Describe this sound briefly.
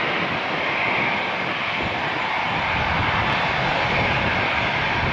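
Jet airliner's engines running as it passes, a steady roar of noise.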